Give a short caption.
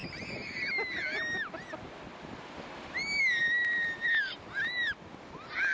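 Children shrieking in several high-pitched squeals as the surf washes around their feet, over the steady rush of breaking waves.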